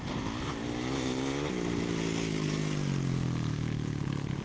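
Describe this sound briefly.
Enduro dirt bike engines revving hard as several bikes pass in turn, each engine's pitch climbing and dropping with the throttle and gear changes.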